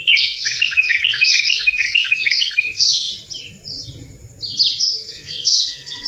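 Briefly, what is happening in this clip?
Small songbirds chirping and twittering.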